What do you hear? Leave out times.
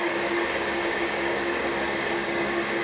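Vertical milling machine running.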